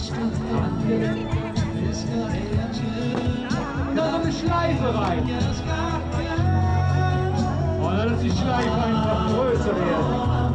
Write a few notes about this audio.
strange yoga dance instructor during the opening of formerly tempelhof airport for public, the city, the country & me: may 8, 2010